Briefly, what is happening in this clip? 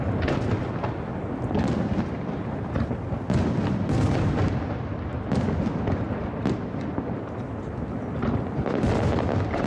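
Aerial firework shells bursting in quick succession, a dense run of booms and crackles that echo off the surrounding hills.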